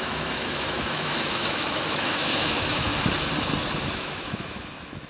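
Steady rush of wind and waves, with low gusts of wind buffeting the microphone, fading out over the last second or so.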